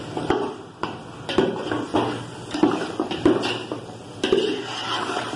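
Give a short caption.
Metal spoon scraping and clinking against an aluminium pot as chicken is stirred into fried masala. It starts as scattered clinks.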